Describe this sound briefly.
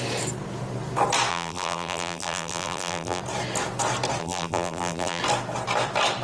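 Screws being put into a table frame and threaded in by hand, a quick run of small metal clicks and scrapes.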